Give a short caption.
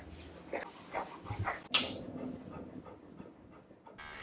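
A slicker brush swept in short strokes through a dog's fur.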